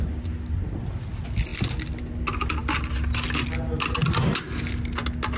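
A bunch of keys jangling and clinking in the hand in quick clusters, loudest a little past the middle, as a key is brought to the reset lock of a Simplex fire alarm pull station. A low steady hum runs underneath.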